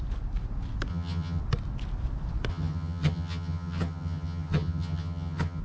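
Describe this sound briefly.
Soccer ball being juggled.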